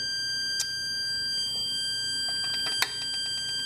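Steady high-pitched whine with overtones from a pulse-driven bi-toroid transformer: the metal of the transformer's ferrite cores and windings singing, an annoying noise. Two sharp clicks, about a second in and near the three-second mark.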